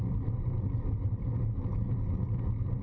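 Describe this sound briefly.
Steady low rumble of wind buffeting and road vibration picked up by a handlebar-mounted GoPro on a moving bicycle, with scattered rattling clicks from bumps in the surface.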